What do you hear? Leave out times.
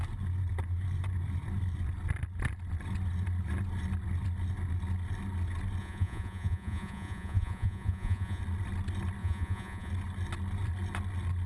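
Steady low rumble of wind and road noise picked up by a bicycle-mounted GoPro while riding, with scattered clicks and knocks as the bike rolls over bumps.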